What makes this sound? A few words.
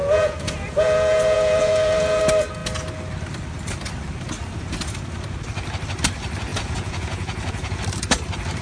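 steam whistle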